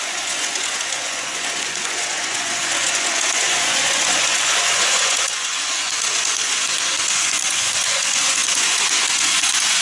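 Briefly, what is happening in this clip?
KATO N-gauge model trains running on the track.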